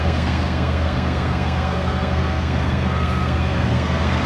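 Steady low hum of a running vehicle, with faint high whine tones that come and go above it.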